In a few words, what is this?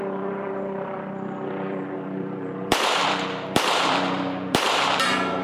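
pistol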